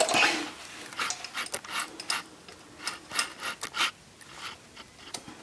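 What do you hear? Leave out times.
Hands working among the wiring harness and parts in a car's engine bay.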